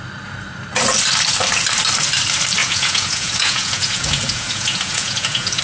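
Sliced onions hitting hot oil in a non-stick wok: a sudden sizzle starts about half a second in and goes on crackling, with a sharp click near the middle, as a spatula stirs them near the end.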